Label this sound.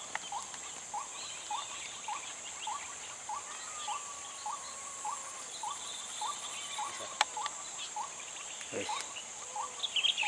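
animal calls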